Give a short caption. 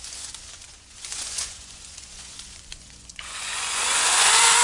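A cordless 6-inch mini chainsaw with a brushless motor is triggered in five short bursts as it cuts through vines and small branches.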